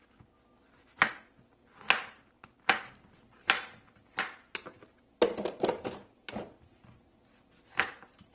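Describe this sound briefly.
Paper and plastic wrapping crinkling and tearing as vegetables are unwrapped.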